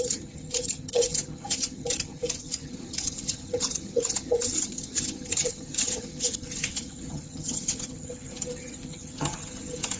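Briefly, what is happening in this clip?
Food frying in a pan and being stirred.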